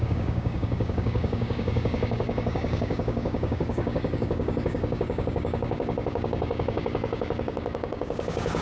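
Two-bladed Huey-type military helicopter flying low overhead, its rotor blades chopping at about ten beats a second over the turbine. The blade slap grows louder as it approaches, and a rush of hiss comes in near the end.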